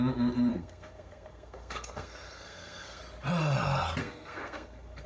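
A man's voice making wordless sounds while he eats: a short hum just after the start, then a louder, breathy vocal sound falling in pitch about three seconds in.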